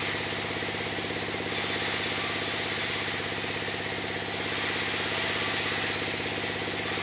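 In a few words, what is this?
band saw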